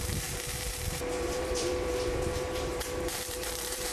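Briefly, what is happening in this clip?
Suzukid Buddy gasless flux-cored wire welder arc crackling and sizzling on mild steel rod in several bursts as tack welds are laid, with a steady hum underneath.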